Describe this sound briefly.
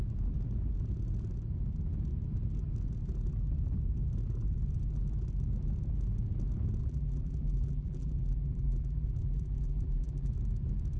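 Honda ADV160 scooter's single-cylinder engine running steadily on the move, under a constant rumble of wind and road noise.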